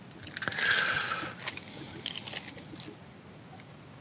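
Foil wrapper of a trading-card pack crinkling as it is peeled off the cards, followed by a few faint clicks of the cards being handled.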